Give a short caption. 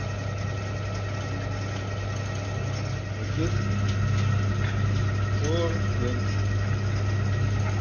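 Centrifugal pewter casting machine spinning, a steady low electric hum.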